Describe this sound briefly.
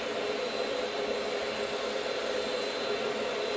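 Electric air blower on a blacksmith's forge running steadily, a constant rushing hum with a faint high whine, blowing air into the fire to keep it hot.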